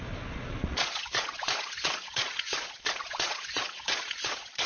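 An even series of sharp, crisp clicks, about three a second, starting about a second in over a faint hiss.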